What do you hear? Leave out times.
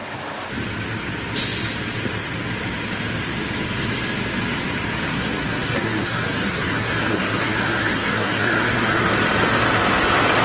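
Heavy diesel engine of a loaded logging truck working under load through soft ground.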